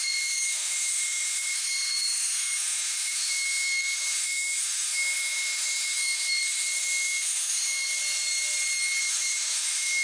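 Bosch plunge router with a 45-degree bearing-guided chamfer bit cutting a small chamfer around the edge of a hole in a pine board: a steady high motor whine over a hiss of cutting.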